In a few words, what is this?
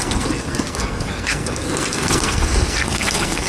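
bird wings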